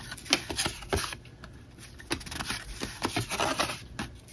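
Baseball cards being handled and flipped through: faint scattered flicks and rubbing of card stock sliding against card stock.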